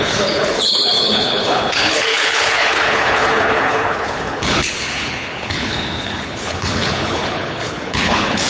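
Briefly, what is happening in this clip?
Basketball game sounds in an echoing sports hall: many short, high squeaks of sneakers on the court floor, a ball bouncing, and players' voices.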